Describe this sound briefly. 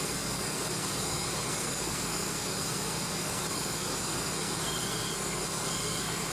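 Fire engine running steadily to pump charged hose lines: a constant low engine drone under a wide hiss.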